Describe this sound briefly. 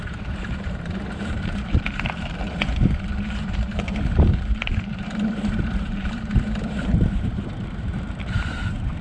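Riding noise from a mountain bike rolling over a concrete sidewalk: a continuous rumble of tyres and wind on the microphone, with a steady low hum underneath.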